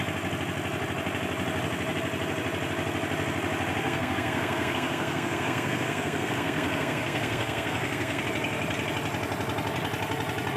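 Eicher 242 tractor's single-cylinder diesel engine running steadily with a rapid, even beat, under load as it pulls a cultivator through the soil.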